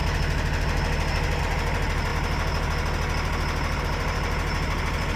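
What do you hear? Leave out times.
An engine running steadily at idle with a fast, even pulse.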